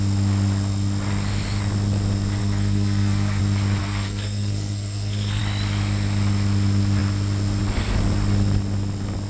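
A 450-size RC helicopter in flight, heard from its onboard camera: a steady low hum from the rotor and motor, with a little wind noise.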